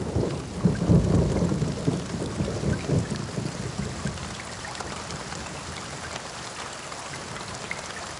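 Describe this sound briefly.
Thunderstorm: steady rain with deep rolls of thunder.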